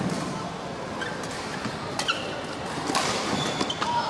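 Badminton rackets striking the shuttlecock in a doubles rally: a few sharp, separate hits about two, three and four seconds in. Court shoes give short squeaks on the floor, over a steady murmur from the hall.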